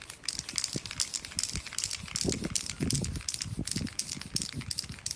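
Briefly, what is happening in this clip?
Aerosol spray paint cans hissing in short bursts, mixed with crackling and crinkling of paper being handled and peeled off the painting.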